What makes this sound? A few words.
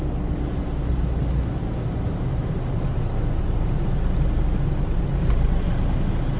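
car interior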